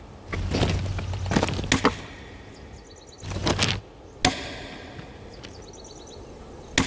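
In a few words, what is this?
knocking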